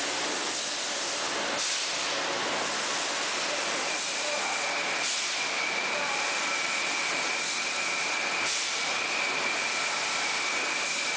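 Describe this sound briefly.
Packing machinery on a 6-litre PET bottle filling line running steadily.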